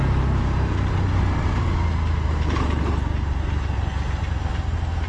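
Steady low rumble of a road vehicle on the move: engine and road noise, easing off slightly near the end.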